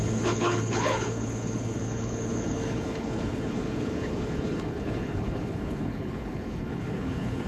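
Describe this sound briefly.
Bus engine running steadily under way, heard from inside the driver's cab.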